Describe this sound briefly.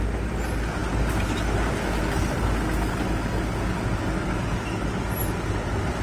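Heavy earthmoving machinery running steadily with a deep diesel engine sound, with occasional light knocks and clanks.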